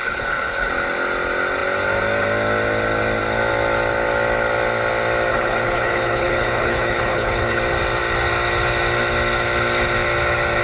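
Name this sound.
outboard motor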